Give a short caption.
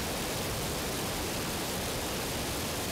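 Loud, steady rush of slipstream wind and engine noise from an Aeronca Chief light plane in cruising flight, picked up by a camera mounted outside on the fuselage, so the wind noise buries any clear engine tone.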